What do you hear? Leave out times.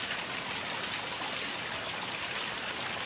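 A stream running over rocks: a steady, unchanging rush of water with fine splashing.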